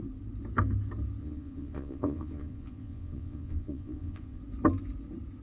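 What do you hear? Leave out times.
Outboard motor running steadily at trolling speed, with a few sharp knocks and clatters from the landing net and a freshly caught salmon on the boat's deck.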